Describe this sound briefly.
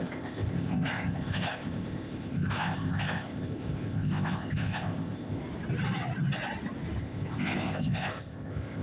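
Freight train cars rolling past, their wheels clacking over rail joints in quick repeating strikes over a steady low rumble.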